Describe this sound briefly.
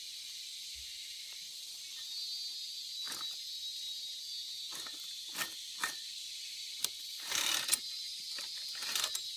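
Steady high insect chorus that swells and fades in waves.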